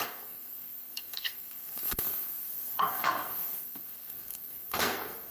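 Built-in microwave's door being opened and shut and a bowl set inside: a handful of separate clicks, knocks and short clatters, some with a brief ring.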